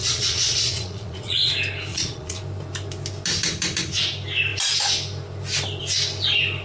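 Metal spoon clinking and scraping against a metal cooking pot while stirring lentils, beans and onions in oil, in irregular taps and scrapes over a steady low hum.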